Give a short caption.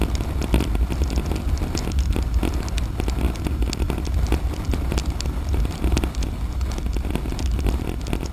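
A motorcycle riding on a wet highway in the rain: a low wind rumble on the microphone, with dense crackly ticks of raindrops striking the camera and windscreen.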